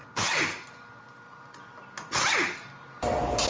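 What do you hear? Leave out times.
Cordless impact gun spinning off the 21 mm caliper bracket bolts.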